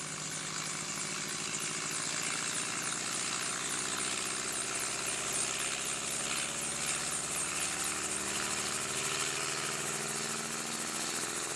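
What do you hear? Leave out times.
Enstrom helicopter running on the ground with its main rotor turning.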